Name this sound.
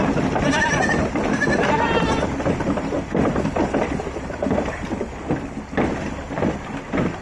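goat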